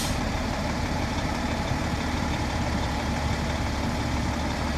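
Fire engine's diesel engine idling steadily close by, with a short hiss of its air brakes right at the start.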